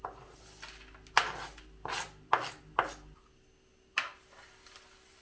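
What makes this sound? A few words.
knife chopping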